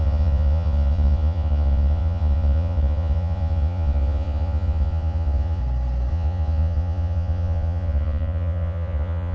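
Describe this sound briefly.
Vibratory road roller's diesel engine running steadily with a strong deep hum as it compacts the road.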